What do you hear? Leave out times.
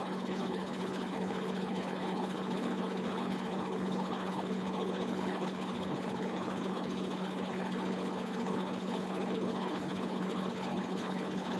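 A 70-year-old 8 mm film projector running: a steady motor-and-fan hum with a low drone over a constant hiss.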